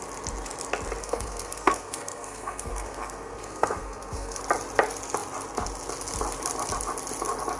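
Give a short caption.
Spaghetti and bacon sizzling in hot oil in a nonstick frying pan as they are tossed and stirred with tongs and a wooden spatula, with scattered clicks and knocks of the utensils against the pan.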